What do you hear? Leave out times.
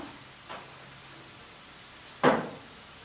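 Sliced onions and butter sizzling faintly in a ceramic-coated frying pan, with four sharp knocks that ring briefly.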